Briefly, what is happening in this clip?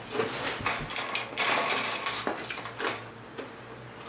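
Ice being crunched and chewed mouthful by mouthful, in irregular crisp crackling bursts, with a plastic spoon scooping ice in a cup.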